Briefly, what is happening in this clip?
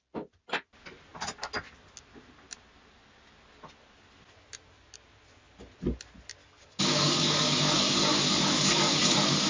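Hammer blows on a steel punch driving the wedge out of an old hammer head's eye.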